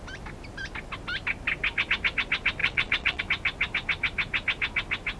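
Yellow-vented bulbul calling: a few scattered chirps, then a fast, even chatter of short notes, about eight a second, for about four seconds.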